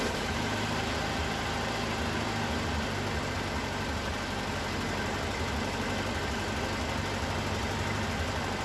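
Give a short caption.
Ford 8N tractor's four-cylinder flathead petrol engine starting up and running steadily, cold, on its freshly rebuilt carburetor and readjusted governor.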